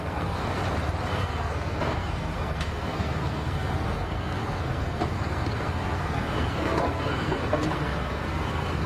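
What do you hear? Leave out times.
Yamaha 115 outboard motor idling steadily.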